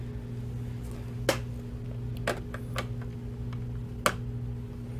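Four sharp, separate clicks and taps over a steady low hum, as a Shimano TranX 300A baitcasting reel is handled and set down on a plastic kitchen scale.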